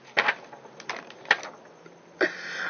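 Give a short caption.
A man laughing: breathy huffs and gasps.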